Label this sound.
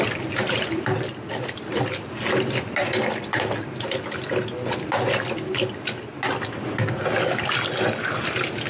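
water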